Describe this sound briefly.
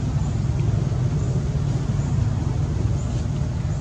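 Steady low rumble of outdoor background noise.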